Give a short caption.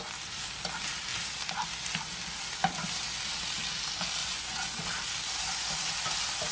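Shrimp, ham and diced bell pepper sizzling with minced garlic in a non-stick frying pan, stirred with a spatula that scrapes and taps on the pan.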